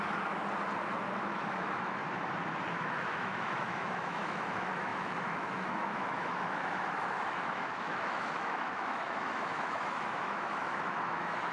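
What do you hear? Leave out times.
Steady freeway traffic noise: an even wash of tyre and engine sound with no single vehicle or event standing out.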